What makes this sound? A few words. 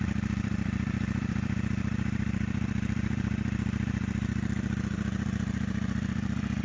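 motorcycle engine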